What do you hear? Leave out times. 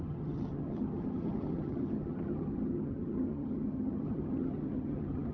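A vehicle running along with a loud, steady low rumble of engine, road and wind noise.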